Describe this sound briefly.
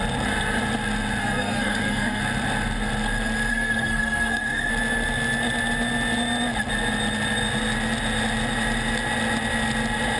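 Off-road race buggy's engine running hard at speed, loud and steady, its pitch rising and dipping as the speed changes.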